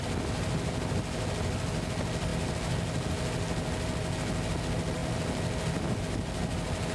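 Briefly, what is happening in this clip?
Helicopter engine and rotor noise heard from aboard the helicopter: a loud, steady running noise with a constant whine over a low hum.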